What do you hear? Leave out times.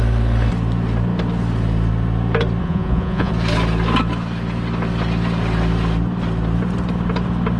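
A 2021 Bobcat E35 mini excavator's diesel engine runs steadily under hydraulic load while the bucket digs wet soil and gravel.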